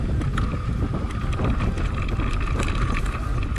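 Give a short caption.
Mountain bike rolling along a dirt singletrack, heard from a camera on the bike or rider: a steady low rumble of tyres and wind on the microphone, with scattered rattles and clicks as the bike goes over bumps.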